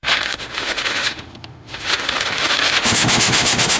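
Hands rubbing and scrubbing a leather jacket against a concrete floor to distress it. The leather makes a rough, rustling rub at first, then from about three seconds in a fast run of scrubbing strokes, about seven a second.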